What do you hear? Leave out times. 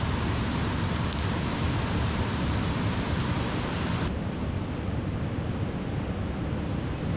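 Steady noise of a river flowing at the cooking spot on its bank, strongest in the low end.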